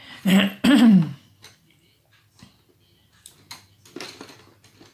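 Two short voiced sounds from a person, about half a second and a second in, the second falling in pitch; after them, faint scattered clicks and light taps.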